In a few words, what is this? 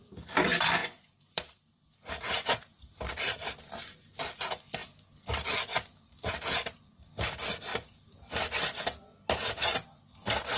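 knife cutting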